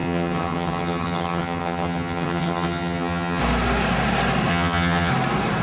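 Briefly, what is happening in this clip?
Street traffic noise: a steady wash of passing vehicles.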